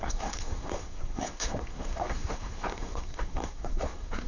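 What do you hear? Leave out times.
A tortilla-chip nacho being bitten and chewed: a run of crisp, irregular crunches.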